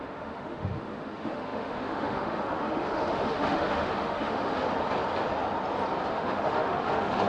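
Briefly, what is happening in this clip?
Diesel locomotive hauling a train of passenger coaches past.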